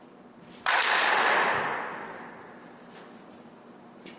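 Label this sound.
softball bat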